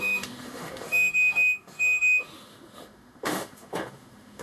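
Pulse oximeter alarm beeping: three high, single-pitched beeps of about half a second each in the first two and a half seconds. The alarm warns of low oxygen saturation, at 79 % where it should be near 100. A few short, fainter noises follow.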